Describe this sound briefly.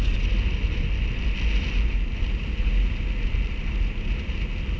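Motorcycle engine running on the move, its pitch rising and falling a few times with the throttle, under heavy wind rumble on the microphone.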